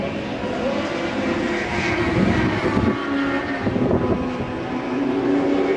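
Several sport motorcycle engines running on the circuit at a distance, overlapping, their pitch rising and falling as the bikes accelerate and change gear.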